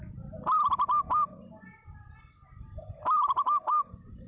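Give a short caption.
Zebra dove (perkutut) singing.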